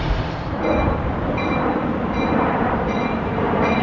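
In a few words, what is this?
train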